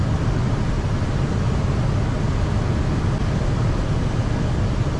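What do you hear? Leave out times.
Steady rush and low rumble of airflow and engines heard inside an Airbus A320 cockpit on short final approach.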